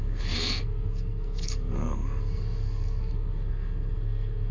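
Steady low electrical-type hum of a small room, with one short breathy snort or sniff about half a second in and a couple of faint clicks.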